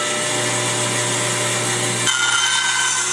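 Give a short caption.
A power saw running and cutting wood, with a steady motor hum under the cutting noise.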